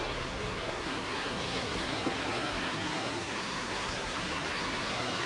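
Surf washing onto a sandy beach: a steady, even rush of waves with no single breaker standing out.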